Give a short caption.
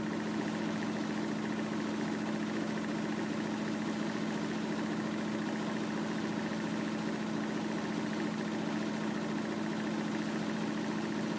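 Front-loading washing machine running a 60 °C wash, a steady hum that holds one pitch without change.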